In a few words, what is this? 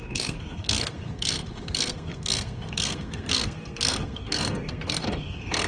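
ratchet wrench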